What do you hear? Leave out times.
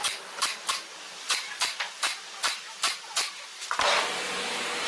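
Pneumatic nail gun firing into a wooden frame through plastic mesh.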